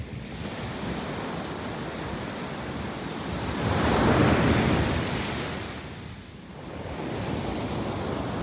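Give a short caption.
Ocean surf breaking and washing on a sandy beach, with wind on the microphone.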